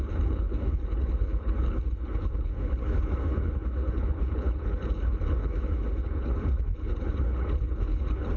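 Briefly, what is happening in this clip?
Wind buffeting the microphone of a handlebar-mounted camera on a racing bicycle descending at speed: a loud, steady, deep rumble mixed with road noise.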